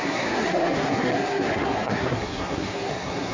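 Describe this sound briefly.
Wind rushing over the microphone with waves washing on the shore.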